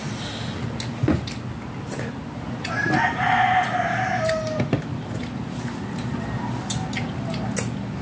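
A rooster crowing once, a pitched call of about two seconds that drops in pitch at the end. A sharp knock comes about a second in.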